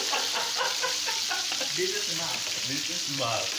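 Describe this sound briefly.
Fish pieces frying in hot oil in a pan, a continuous sizzle.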